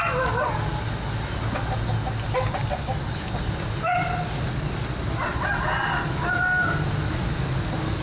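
Domestic chickens calling: a few short clucks and squawks, with a longer run of calls about five and a half seconds in, over a steady low hum.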